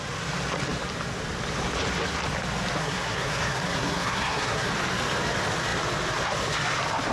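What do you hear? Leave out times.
Four-wheel-drive vehicle driving a rough track: a steady engine and tyre rumble with wind on the microphone and scattered knocks.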